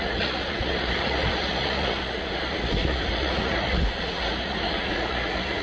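Wind buffeting the microphone: a steady rushing noise with a few heavier low gusts, about two and a half and three and a half seconds in.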